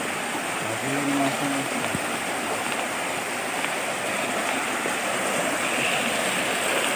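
Small river flowing, a steady rush of water. A brief faint hum of a voice comes about half a second in.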